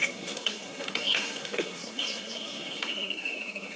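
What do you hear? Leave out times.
Kingfisher singing repeatedly.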